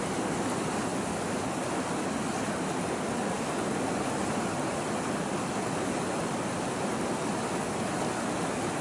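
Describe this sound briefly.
Fast river water rushing over rapids and round boulders: a steady, unbroken rush.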